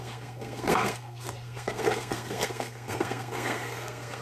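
Cardboard mailer box handled and its lid pulled open: light scraping and tapping of cardboard, with a sharp knock about a second in.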